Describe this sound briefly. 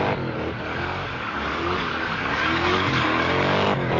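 Car spinning doughnuts on smoking tyres: the engine revs up and down again and again in rising and falling sweeps, with tyre squeal.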